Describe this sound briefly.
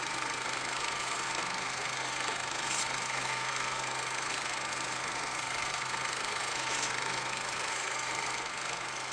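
Film projector running.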